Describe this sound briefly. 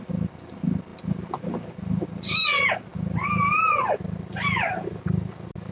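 Three-week-old kittens mewing.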